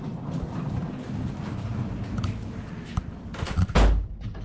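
A door shutting with a heavy thud about three and a half seconds in, after a sharp click at the start, over a steady low hum.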